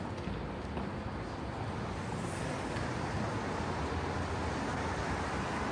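Steady street traffic noise of passing cars, growing a little louder toward the end.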